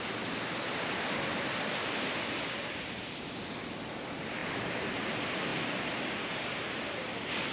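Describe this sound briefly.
Surf washing in.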